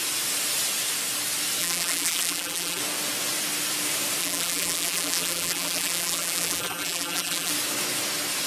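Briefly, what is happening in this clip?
Plastic washing line machinery running steadily in a factory hall: a constant, even hiss with a steady hum under it and no let-up.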